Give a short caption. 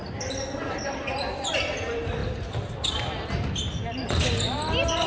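A basketball being dribbled and bouncing on a hardwood gym floor during live play, in irregular thuds. Voices of players, coaches and spectators call out over it throughout.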